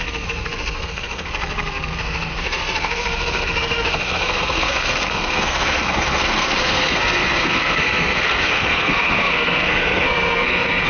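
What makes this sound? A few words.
RC car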